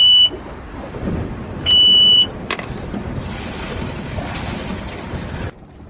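Yanmar marine engine panel alarm buzzer giving two steady high beeps, each about half a second long, as the key is turned on. A low rumble with a couple of clicks follows and cuts off abruptly near the end.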